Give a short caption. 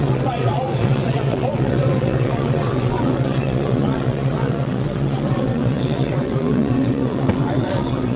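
A car engine idling steadily with an even low hum, with people talking over it.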